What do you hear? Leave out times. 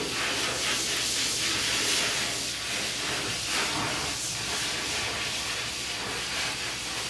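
Steady rushing hiss with a low hum beneath it, broken by a few sharp clicks.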